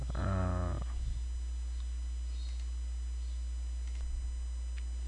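Steady low electrical mains hum on the microphone. About half a second in, a man gives a brief hummed 'mm'. A single sharp click comes near the end.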